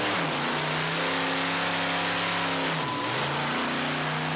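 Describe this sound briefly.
A turbocharged diesel Hummer mega truck and a supercharged V8 monster truck running hard under load as they pull against each other in a tug of war, the diesel pouring black smoke. The engine pitch rises and falls repeatedly.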